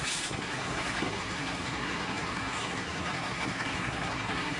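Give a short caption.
Tractor-driven screw cone log splitter running steadily, its threaded steel cone boring into logs, with a few sharp cracks as the wood splits apart.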